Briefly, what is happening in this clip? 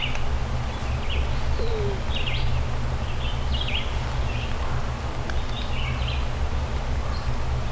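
Songbirds calling.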